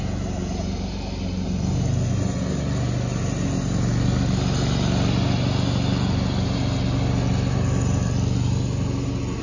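Riding lawn mower's engine running steadily while mowing, growing a little louder about three and a half seconds in as the mower comes closer.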